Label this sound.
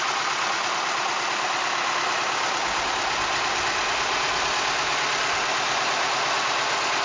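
diesel locomotive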